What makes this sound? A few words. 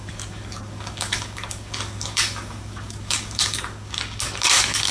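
booster pack wrapper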